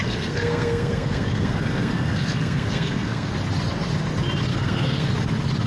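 Motorcycle engine idling close by, amid steady street traffic rumble, with a few light clicks.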